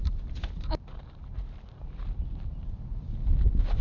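Wind buffeting the microphone, with a few sharp clicks and rustles in the first second from dry desert shrub branches and footsteps on gravelly dirt. Right at the end, a golf club strikes the ball off hard desert dirt.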